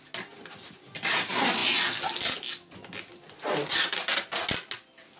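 Packing materials being handled: styrofoam and plastic rubbing and scraping in irregular bursts. The loudest comes from about one to two and a half seconds in, and again about three and a half seconds in.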